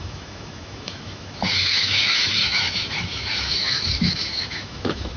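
A cloth rubbing marker writing off a smooth-surfaced homemade whiteboard, a steady wiping hiss that starts with a light knock about a second in and lasts about three seconds. A soft thump and a click follow near the end.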